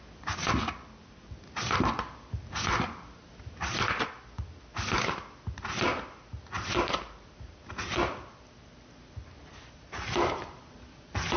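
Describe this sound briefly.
Chef's knife slicing a whole cucumber into rounds on a plastic cutting board.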